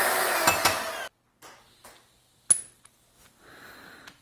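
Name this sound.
band saw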